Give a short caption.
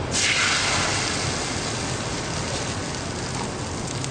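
Hot steel griddle sizzling as oil is spread on it in a metal egg mould, with short sizzles.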